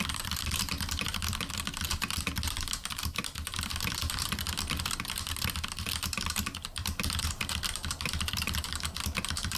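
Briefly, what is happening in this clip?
Drevo Calibur V2 Pro mechanical keyboard with Otemu Red linear switches being typed on quickly: a dense, steady run of keystrokes.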